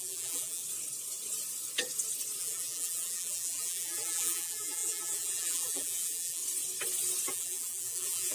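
Prawns sizzling in a thick spice paste and coconut milk in a non-stick wok as they are stirred with a wooden spatula, with a few light knocks of the spatula against the pan. This is the kosha stage: the marinated prawns being fried in the masala until they change colour.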